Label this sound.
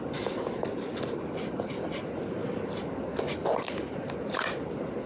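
slime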